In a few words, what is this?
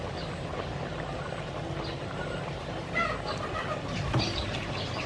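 chicken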